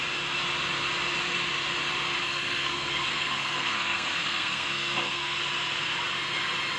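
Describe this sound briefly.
Sawmill band saw running steadily as it rips long timber planks, cutting through soft wood. A few faint knocks come from the wood being handled on the table.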